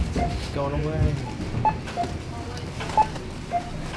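Supermarket checkout barcode scanner beeping as the cashier scans items: about five short beeps at two alternating pitches, roughly a second apart, over background voices and store hum.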